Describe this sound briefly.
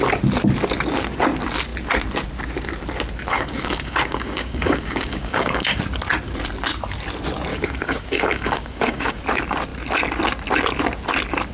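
A person chewing a pan-fried duck bulgogi dumpling: many short, sharp crunching clicks.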